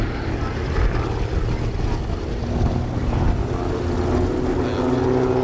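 Distant piston engines of aerobatic biplanes droning, mixed with wind buffeting the microphone; a steady engine note comes through more clearly in the second half.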